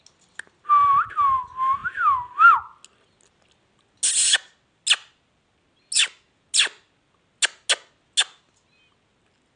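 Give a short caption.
Whistling in short phrases of up-and-down gliding notes, with sharp clicks scattered between and among them.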